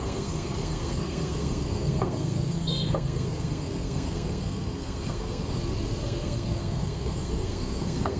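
Steady low street rumble, with a few light clicks as metal tongs turn meat on a charcoal grill grate, and a brief high squeak about two and a half seconds in.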